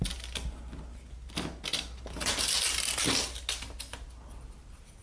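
Scratching and light clicking of a tape measure and marker being worked against a drywall ceiling. A louder, rougher scratching stretch comes about halfway through, then it goes quiet.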